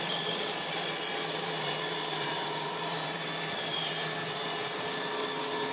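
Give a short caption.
Electric R 100 mobile band sawmill's bandsaw blade cutting lengthwise through a log as the saw head feeds along it: a loud, steady sawing noise with a few faint steady tones running through it.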